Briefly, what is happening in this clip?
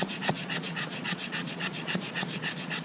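Fire plough: a flat wooden stick driven rapidly back and forth along a groove in a dry log, wood scraping on wood in quick, even strokes. It is friction fire-making, grinding the groove to build up hot wood dust.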